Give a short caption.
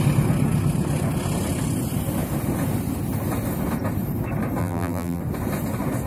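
A diesel locomotive hauling a cement freight train through the station without stopping.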